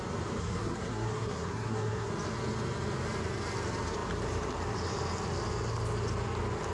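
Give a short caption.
Many honeybees from an opened hive buzzing in a steady, dense hum.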